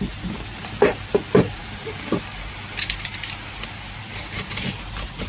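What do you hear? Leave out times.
A cardboard parcel being handled.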